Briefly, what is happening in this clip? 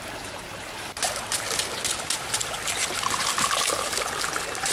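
Aluminium foil crinkling and crackling in irregular bursts as it is unwrapped from potatoes baked in it, over a steady hiss.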